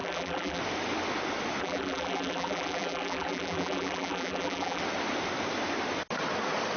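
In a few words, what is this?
river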